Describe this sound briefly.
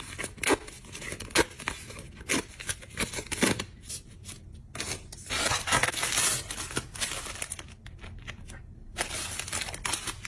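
Hands handling plastic and paper skincare packaging, with a plastic-wrapped pack of lotion tissues among it.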